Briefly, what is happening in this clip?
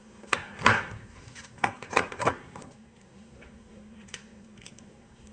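Small metal tools, a precision screwdriver and tweezers, clicking, tapping and scraping against an iPhone 6's aluminium housing and internal brackets as screws are removed, in irregular clusters of light taps.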